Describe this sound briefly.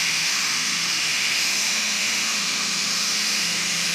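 Multi-engine modified pulling tractor running at full throttle while hauling the weight sled.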